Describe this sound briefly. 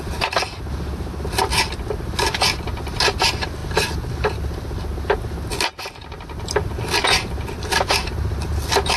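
Knife chopping cherry tomatoes on a wooden chopping board: irregular taps of the blade against the board, over a low steady rumble. The sound breaks off briefly a few times.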